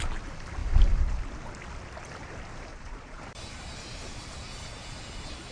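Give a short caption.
Water sloshing and lapping around a person wading chest-deep while handling a net.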